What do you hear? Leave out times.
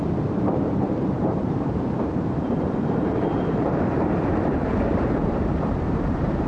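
Steam locomotive hauling a train, a loud, steady, dense rumble of exhaust and running gear.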